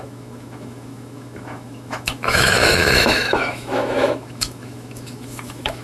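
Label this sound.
exhale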